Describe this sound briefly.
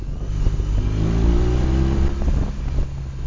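BMW R1200GS Adventure's flat-twin engine running under way.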